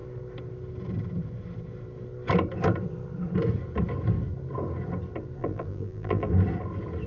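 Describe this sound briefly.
Sewer inspection camera being fed down a drain line on its push cable.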